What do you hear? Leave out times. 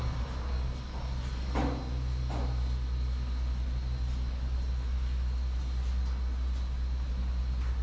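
Ride on a Garaventa six-seat chairlift: a steady low rumble with a faint hum and a few short knocks.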